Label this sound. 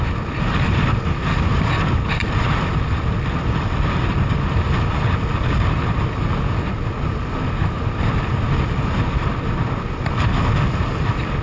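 bicycle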